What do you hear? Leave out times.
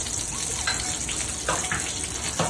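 Whole spices (cumin, pepper, cloves, fennel, ajwain) sizzling in hot oil in an aluminium pressure cooker, as they are fried for tempering. A steady hiss runs throughout, with a few sharp crackles as the seeds fry.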